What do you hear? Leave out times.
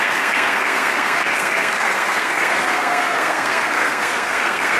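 Audience applauding steadily, a dense even clapping that holds at much the same level throughout.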